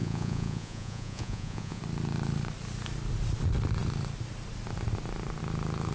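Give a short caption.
Domestic cat purring steadily while being stroked on the head.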